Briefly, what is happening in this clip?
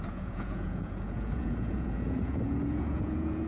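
A garbage truck's engine running.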